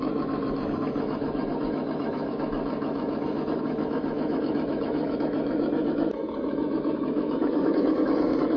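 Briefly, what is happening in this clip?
1:10-scale RC crawler's electric motor and gear drive whining steadily under load, the pitch shifting with the throttle.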